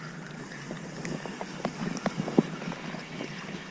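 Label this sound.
fishing reel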